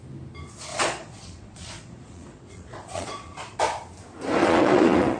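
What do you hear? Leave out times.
Plastic cling film being pulled off its roll and stretched around a glass bowl: short crinkles and rustles.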